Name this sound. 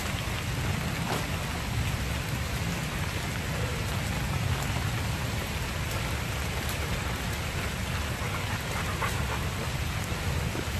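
rain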